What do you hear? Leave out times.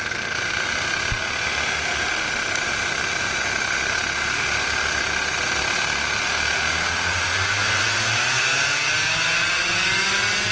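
IAME Leopard 125cc two-stroke kart engine heard on board among a pack of karts.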